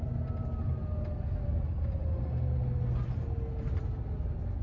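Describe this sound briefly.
Volvo B9TL double-decker bus heard from the upper deck: a falling whine as the bus slows.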